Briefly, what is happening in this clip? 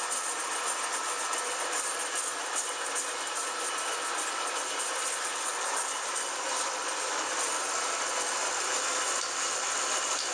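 1981 Dainichi SHB gap-bed engine lathe running steadily on its 15 hp main drive motor, with the carriage on power feed and the tool taking a turning cut on a bar.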